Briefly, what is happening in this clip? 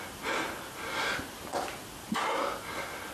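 A man breathing hard and rhythmically through push-ups late in a 100-rep set.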